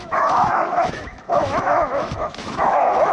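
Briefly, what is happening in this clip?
Several Alaskan husky sled dogs barking and yelping over one another in repeated bursts, the excited clamour of a team being hooked up and eager to run.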